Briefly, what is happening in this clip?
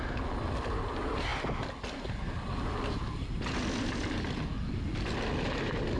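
Wind buffeting a bike-mounted camera's microphone as a mountain bike rides fast down a dirt trail, with its knobby tyres rolling on the dirt and occasional knocks as the bike goes over bumps. The noise stays loud and steady apart from a few brief dips.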